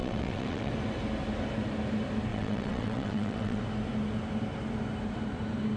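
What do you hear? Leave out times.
Garib Rath Express ICF coaches pulling out of a station, heard from the open coach doorway.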